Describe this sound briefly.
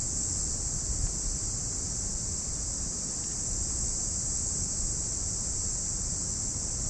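Steady, high-pitched chirring of insects in the grass and trees, with a low wind rumble on the microphone.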